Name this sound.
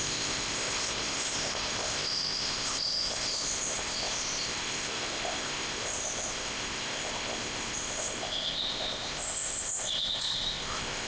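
birds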